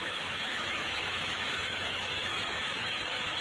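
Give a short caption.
Cord-making machinery running steadily: belt-driven braiding and winding machines with spinning bobbins, giving a dense, even mechanical noise.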